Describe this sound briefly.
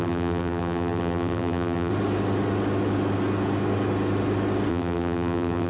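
Helicopter in flight heard from inside the cabin: a loud, steady drone of rotor and engine with a strong low hum and several steady tones above it, unchanging throughout.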